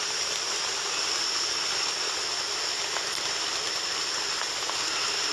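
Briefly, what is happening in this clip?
Tropical rainforest ambience: a steady high-pitched insect drone over an even soft hiss.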